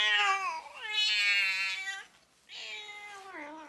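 A cat meowing three times in long, drawn-out calls. The first is loud and falls in pitch, the second is the longest and holds steady, and the third is quieter and drops at the end.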